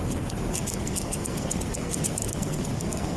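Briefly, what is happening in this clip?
Grooming scissors snipping through a dog's thick coat: faint, irregular quick snips, some in short runs.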